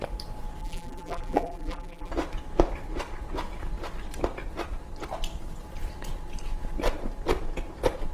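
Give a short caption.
Close-up chewing and biting of raw tomato slices, a string of many short, irregular mouth clicks.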